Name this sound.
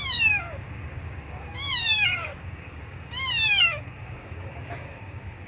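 kitten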